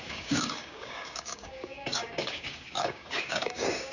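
A child biting into a hot chip and chewing it, with irregular crunches; the loudest come about half a second in and again about three seconds in.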